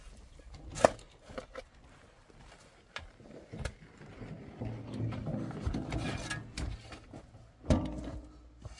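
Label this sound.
knocks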